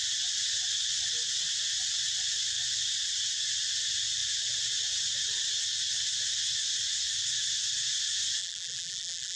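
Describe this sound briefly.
Loud, steady chorus of insects: a continuous high buzzing drone that holds at one level without a break.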